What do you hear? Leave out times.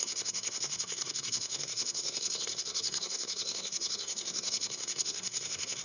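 Homemade high-speed hybrid hot-air engine built from tin cans, running steadily with a fast, even mechanical clatter as its flywheel spins.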